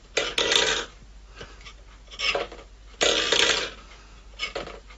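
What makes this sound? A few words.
bowl, water tap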